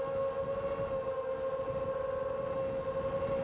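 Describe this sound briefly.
Brushless motors and propellers of an Armattan Morphite V2 FPV quadcopter (3100 kV DYS motors, 4040 props) whining at a nearly steady pitch in flight, heard through its onboard camera.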